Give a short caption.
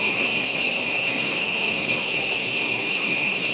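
Rockwell B-1B Lancer's General Electric F101 turbofan engines idling while the bomber stands parked: a steady high-pitched jet whine over a rushing hiss.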